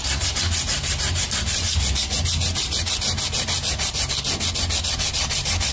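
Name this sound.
sanding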